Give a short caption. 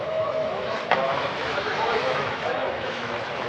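Ice hockey rink.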